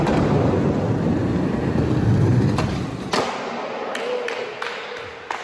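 Skateboard wheels rolling with a loud rumble, broken by sharp clacks of the board, the loudest a little before three and a half seconds in. After that comes quieter rolling with a few lighter clicks.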